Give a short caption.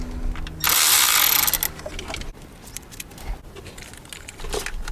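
Mechanic's work noises in an engine bay.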